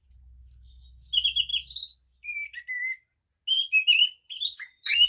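Caged anis macan (scaly thrush) singing a rapid run of varied whistled phrases and trills, beginning about a second in.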